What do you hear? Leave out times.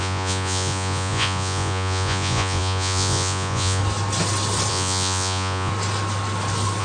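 Waffle batter sizzling as it is poured onto the hot plates of a Tefal OptiGrill Elite waffle grill, a hiss that swells and fades in patches over a steady low hum, with a few light clicks.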